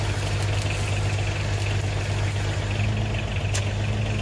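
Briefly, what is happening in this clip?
1973 Lincoln arc welder running with a steady low hum that shifts in pitch a few times as the weld goes on, with the crackle of the welding arc at times.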